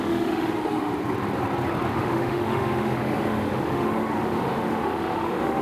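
Several IMCA stock cars' V8 engines running at race speed, a steady drone of overlapping engines.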